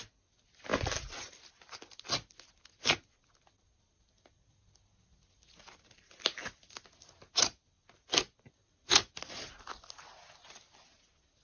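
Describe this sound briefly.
Hands squishing, folding and pressing glossy slime: irregular sticky clicks, pops and short crackles, in bursts with a couple of brief quiet pauses.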